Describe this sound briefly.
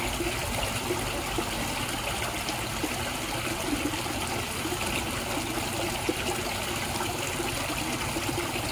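Koi pond water running steadily.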